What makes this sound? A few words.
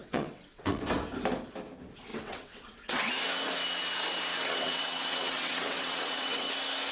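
pressure washer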